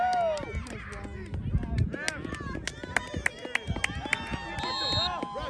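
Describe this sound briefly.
Voices cheering a goal in long, high-pitched wordless shouts that are held and bend in pitch, coming in waves, with scattered sharp clicks.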